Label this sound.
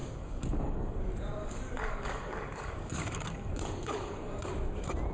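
boxing punches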